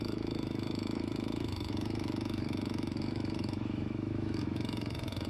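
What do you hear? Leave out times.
Motorcycle engine running steadily while riding a dirt trail, with occasional clattering knocks over rough ground.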